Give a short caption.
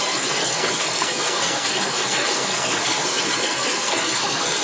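Rain falling steadily on a tiled roof.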